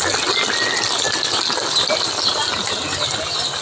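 A large wok of pork stew boiling over a wood fire: a steady bubbling hiss scattered with small pops.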